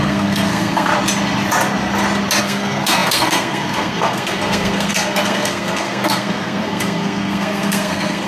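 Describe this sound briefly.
Small coffee roasting machine running, its electric drive motor giving a steady low hum.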